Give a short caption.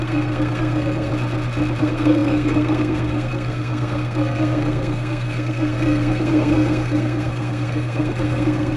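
Benchtop drill press running steadily, with a constant hum and a faint high whine, while drilling out a threaded hole in a small metal part held by hand.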